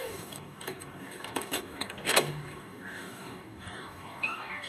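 A key turning in a wooden door's lock, with a few sharp metallic clicks, the loudest about halfway through. Near the end the door's hinges creak in falling squeals as it swings open.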